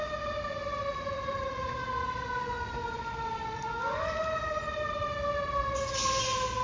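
Fire engine siren wailing: it winds up quickly, then slowly falls in pitch over about four seconds, and winds up again about three and a half seconds in. Two short bursts of hiss come in the second half.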